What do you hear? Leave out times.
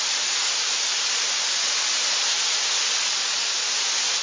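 A narrow mountain waterfall splashing down a rock face into a pool. The falling water makes a steady, even hiss that is mostly high-pitched, with little low rumble.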